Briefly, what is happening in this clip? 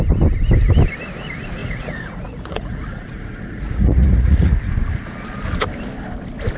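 Wind buffeting the microphone in uneven gusts, a low rumble that swells and fades, with scattered sharp clicks from spinning fishing reels being worked.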